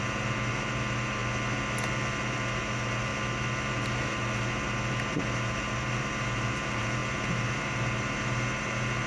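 A low steady hum that pulses evenly about three times a second, with one soft knock about five seconds in.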